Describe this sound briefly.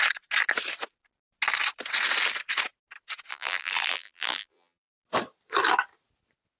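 Plastic wrapping crinkling and tearing in short bursts as steel armour gauntlets are unwrapped by hand.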